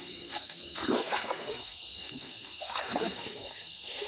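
Steady high-pitched chorus of night insects such as crickets, with irregular sloshing and splashing of water.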